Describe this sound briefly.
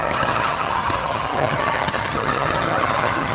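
Pickleball paddles hitting a plastic ball in rallies, sharp pops at irregular intervals, over a steady background of indistinct voices.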